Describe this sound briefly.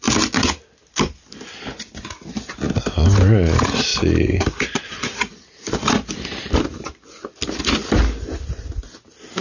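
Cardboard toy box being pried open by hand: sharp tearing and crackling as the glued flap tabs pull apart, in several separate bursts with cardboard handling rustle between them.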